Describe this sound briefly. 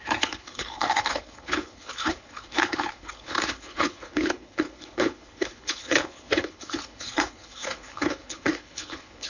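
Clear ice cubes being bitten and chewed close to the microphone.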